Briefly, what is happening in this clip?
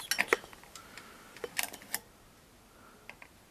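Clicks and taps of the probes and circuit board being handled.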